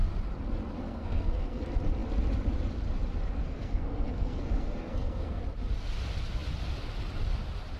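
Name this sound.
gatling gun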